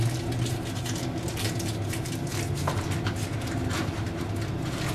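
Light, irregular clicks and taps of small parts being handled and pressed into a moulded packaging tray, over a steady low background hum.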